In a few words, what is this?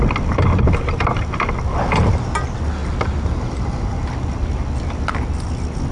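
boat deck handling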